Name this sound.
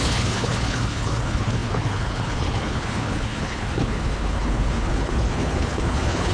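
ambient noise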